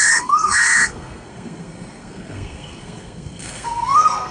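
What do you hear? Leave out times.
Crows cawing: a quick run of about eight harsh caws.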